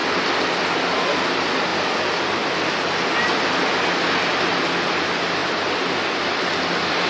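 Steady, even rushing outdoor noise with no distinct events, and one faint brief chirp about three seconds in.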